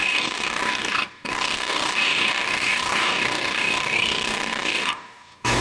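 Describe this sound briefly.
Planishing hammer rapidly hammering a sheet-metal motorcycle fender between its dies, smoothing the shrunk area.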